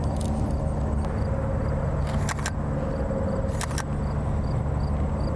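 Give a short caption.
Steady low rumble of road traffic.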